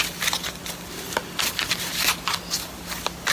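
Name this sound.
tarot cards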